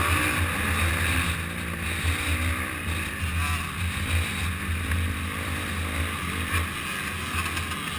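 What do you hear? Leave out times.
Honda 250 motocross bike's engine heard from on board while racing on a dirt track, its pitch rising and falling with the throttle over track and wind noise.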